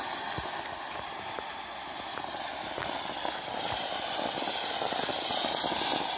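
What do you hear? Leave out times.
Cheap TNT 'Game Mode' ground fountain firework hissing steadily as it burns and sprays sparks.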